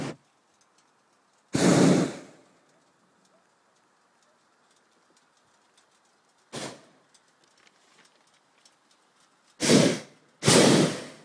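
Hot-air balloon's propane burner fired in five short blasts of a second or less, each cutting in and out sharply; the third is very brief and the last two come close together.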